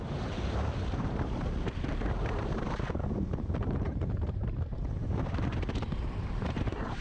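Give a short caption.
Loud, steady wind buffeting the microphone on a boat running at speed over the water.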